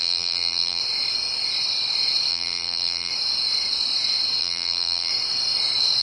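Crickets chirping at night: a steady high-pitched trill with a faint regular pulse.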